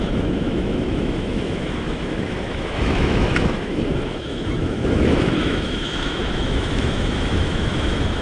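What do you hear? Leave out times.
Wind buffeting an action camera's microphone in tandem paraglider flight: a loud, low noise that swells and eases in gusts.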